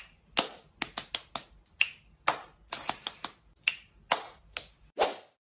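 A rapid, irregular run of sharp snapping clicks, about three a second, with a faint low hum beneath, ending in one louder snap about five seconds in.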